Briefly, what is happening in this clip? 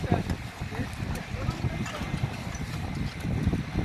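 Wind rumbling on the microphone over background chatter of people working, with scattered light knocks and clicks.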